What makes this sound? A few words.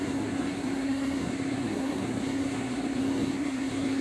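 drill press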